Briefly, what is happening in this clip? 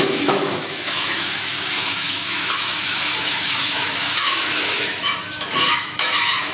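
Hot frying pan of pasta in a creamy sauce sizzling steadily as it is tipped out.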